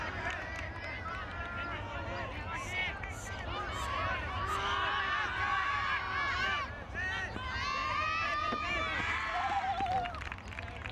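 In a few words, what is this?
crowd shouting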